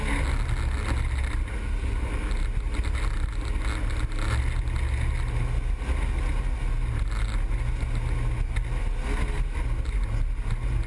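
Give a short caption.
Autocross car's engine heard from inside the cabin under racing, loud and continuous, its pitch rising and falling as the driver accelerates and lifts off.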